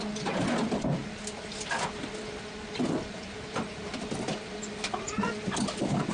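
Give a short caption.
Irregular scrapes and knocks, loudest in a few clusters, with a few short bird chirps over a steady low hum.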